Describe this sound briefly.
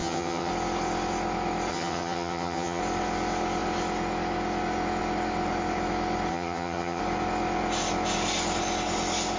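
Compressed-air blow gun hissing in repeated bursts, one of them long, blowing dust out of holes drilled in concrete to clean them for epoxy-set rebar. Under it the motor of a Porter-Cable pancake air compressor runs with a steady hum.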